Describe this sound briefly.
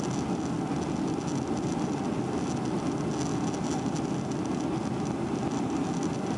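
Steady rumble and hiss inside the cabin of a Boeing 757-300 taxiing with its engines at idle, heard from a window seat over the wing.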